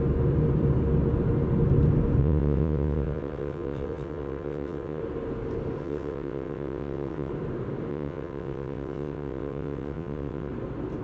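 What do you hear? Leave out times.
Car on the move.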